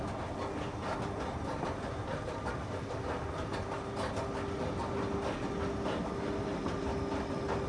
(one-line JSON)
{"title": "Moving Stairway, Metro Station Jacques Brel, Anderlecht, Belgium - Metro-Station Jacques Brel", "date": "2016-10-15 16:00:00", "description": "Moving Stairway and Ambiance of the Metro-Station Jacques Brel in 1070, Anderlecht/Belgium.", "latitude": "50.85", "longitude": "4.32", "altitude": "37", "timezone": "Europe/Brussels"}